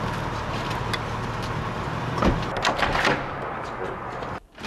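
Luggage being unloaded from an open car: three sharp knocks and thuds about two and a half to three and a half seconds in, over a steady background hum. The hum cuts off near the end.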